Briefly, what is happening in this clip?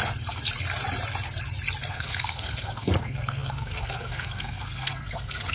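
Water running from an outdoor tap and splashing as mustard leaves are rinsed under it into a basin, with a few sharp knocks.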